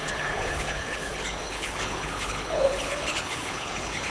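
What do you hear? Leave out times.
Many birds chirping and calling in the dawn chorus: a steady scatter of short high chirps and clicks, with now and then a lower call.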